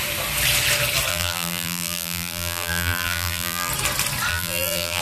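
Water poured from a container into a metal wok over chunks of chicken, potato, onion and ginger, a steady pour that starts about half a second in.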